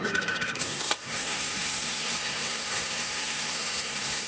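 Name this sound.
laser cutter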